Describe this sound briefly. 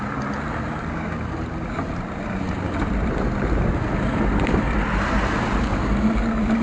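Wind buffeting the microphone of a bike-mounted action camera while riding.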